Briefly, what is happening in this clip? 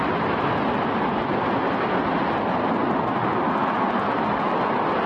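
RS-25 liquid-hydrogen/liquid-oxygen rocket engine firing in a static test: a steady, unbroken rush of loud noise that neither rises nor falls.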